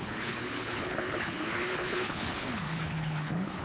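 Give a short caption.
Toyota 2JZ straight-six in a drifting Nissan 200SX, revving up and falling back again and again, with the tyres squealing and skidding through long slides.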